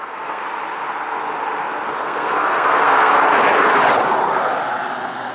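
A vehicle passing by: a rushing noise that swells steadily to its loudest about three and a half seconds in, then fades away.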